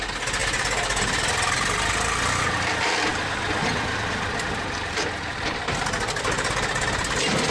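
Eicher 380 Super DI tractor's diesel engine running under way, heard from the driver's seat. It revs up about half a second in and eases off near three seconds in.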